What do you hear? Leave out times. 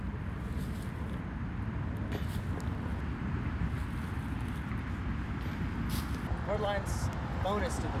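Steady low outdoor background rumble.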